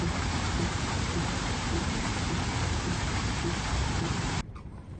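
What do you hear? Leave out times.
Paddlewheel pond aerator churning and spraying water.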